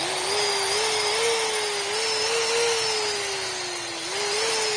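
Hitachi 100 V vibration (hammer) drill running free through a triac voltage-reducing circuit on 220 V mains. The motor's whine wavers up and down in pitch, sags over the middle, picks up again a little past four seconds in, then sags again.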